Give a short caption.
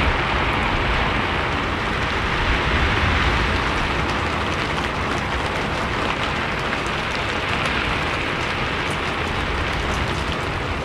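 Rain falling on a rooftop: a faint, steady hiss of drops with scattered individual drop ticks.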